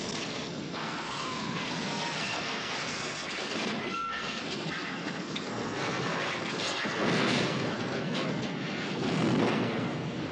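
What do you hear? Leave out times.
Railroad cars crashing and tumbling down a steep hillside.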